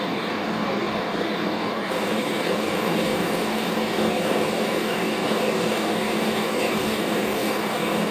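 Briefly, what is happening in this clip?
Metal-working lathe running under power.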